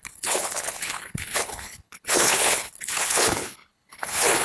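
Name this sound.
footsteps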